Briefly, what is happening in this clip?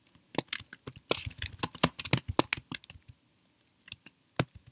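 Typing on a computer keyboard: faint, quick runs of key clicks.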